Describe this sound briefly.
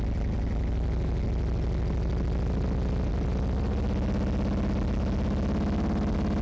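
The Milwaukee-Eight 128 V-twin of a Stage IV Harley-Davidson Fat Boy with an aftermarket exhaust, idling steadily with a deep, even rumble.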